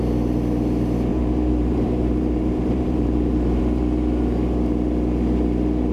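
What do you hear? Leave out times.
Baumalight TRL620D mini tracked skid steer's engine running steadily at a constant speed while the machine carries a load of crates on its pallet forks.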